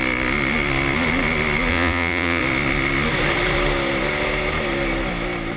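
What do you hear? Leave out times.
Motocross bike engine heard on board while racing, revving hard up and down as it accelerates, shifts gear and rolls off the throttle.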